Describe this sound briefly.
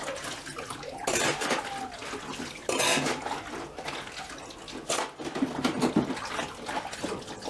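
Dishes being washed by hand in a stainless steel sink: water swishing and splashing, with irregular clinks and clatter of cutlery, mugs and plates against each other and the metal basin.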